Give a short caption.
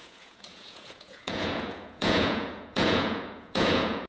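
Hammer blows on a steel driver, pushing a worn bronze bushing out of a power hammer's cast-iron pitman: eight ringing metal strikes, each with a short ring.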